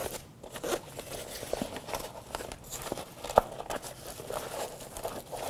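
A nylon pouch and a tourniquet being handled on a wooden table, with fabric rustling and scraping as the tourniquet is pulled free of the pouch's shock-cord retention. There is a bump just after the start and a sharp click about three seconds in.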